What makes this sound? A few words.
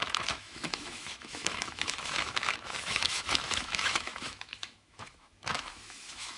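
plastic bag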